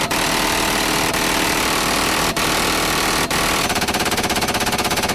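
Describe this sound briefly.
GAU-17/A 7.62 mm minigun firing from a helicopter door in a series of bursts, each a continuous buzz that starts and stops abruptly.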